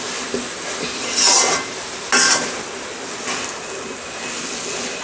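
A spoon stirring and scraping in a pan of sautéing spice paste over a low sizzle, with a few scraping strokes, the sharpest about two and a half seconds in.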